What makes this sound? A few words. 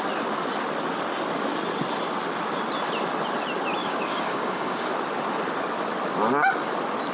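goose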